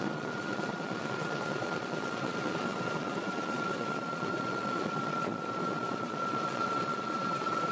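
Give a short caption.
Helicopter's turbine engine and rotor running, heard from inside the cabin: a steady loud rush with a high whine that slides slowly lower in pitch.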